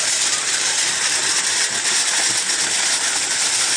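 Aluminium foil crinkling and rustling steadily as hands fold and crumple it into a parcel.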